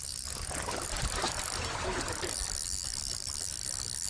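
Shimano Nexave 5000 spinning reel being cranked as a hooked fish is reeled in: a mechanical whirr over a steady rushing noise, with a knock about a second in.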